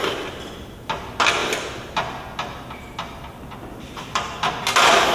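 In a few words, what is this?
foil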